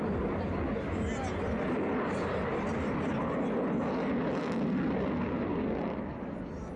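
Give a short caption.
A Sukhoi Su-57 fighter flying a display overhead.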